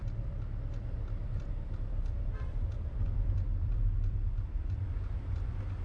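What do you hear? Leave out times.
Steady low rumble of a car's engine and tyres heard from inside the cabin while driving on the road.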